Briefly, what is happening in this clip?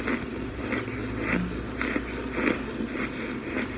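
Chewing and crunching frozen baked pot chunks.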